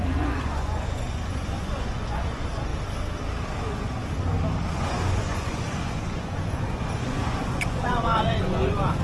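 Busy street ambience: a steady low traffic rumble with the chatter of passers-by, and a nearer voice near the end.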